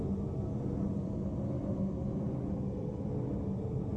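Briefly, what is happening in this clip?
Horror sound-design ambience: a steady low droning rumble with several held tones, in the style of a sci-fi spaceship drone.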